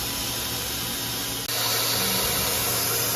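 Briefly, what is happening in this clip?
Steady hum and hiss of running machinery in a machine shop, with a constant low electrical-sounding hum beneath.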